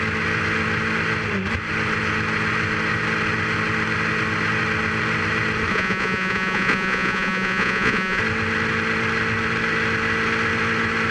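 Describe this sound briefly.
Motorcycle engine running steadily at cruising speed.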